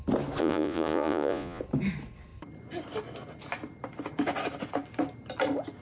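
A burst of wordless voice sound, then a knife scratching and clicking through the packing tape on a cardboard box in a quick run of short, sharp strokes.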